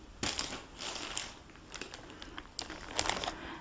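Clear plastic packaging bag crinkling as hands handle it, with scattered light clicks and taps, busier after about three seconds.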